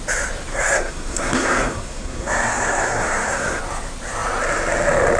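Black permanent marker rubbing across paper, first in a few short strokes, then in two longer strokes, while shading is drawn onto a peace sign.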